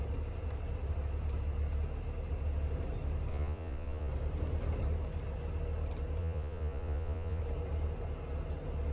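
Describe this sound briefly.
Cabin sound of a moving Volvo B5LH hybrid double-decker bus.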